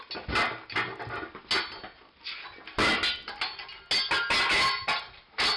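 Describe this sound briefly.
Sharp, irregular metal clanks and knocks from a steel tire bar striking and prying at a steel wheel rim and a homemade bead breaker, as a tire is worked off its wheel by hand.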